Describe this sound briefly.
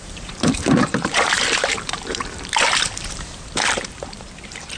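Hands splashing and sloshing in shallow muddy water while grabbing at fish, in irregular bursts, with a few heavier splashes.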